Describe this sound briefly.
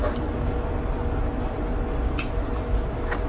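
Close-miked eating of rotisserie chicken and salad: chewing, with a few light clicks scattered through, over a steady low hum.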